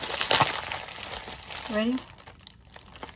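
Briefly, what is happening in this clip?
Plastic packaging crinkling and crackling as it is handled and a pouch is pulled out of its plastic bag.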